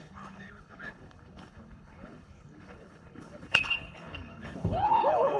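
An aluminium baseball bat hits the ball about three and a half seconds in, a sharp ping that rings for about half a second. About a second later, several voices break into loud shouts and cheers.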